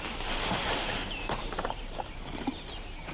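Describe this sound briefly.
Rustling and a few sharp clicks from a plastic tackle box being handled as lures are sorted.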